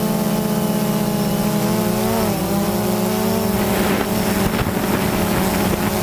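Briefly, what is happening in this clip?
Quadcopter drone's electric motors and propellers whining steadily, heard through the camera mounted on the drone, with wind noise on the microphone.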